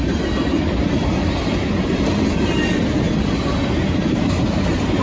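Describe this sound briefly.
Freight train of tank cars and boxcars passing close by.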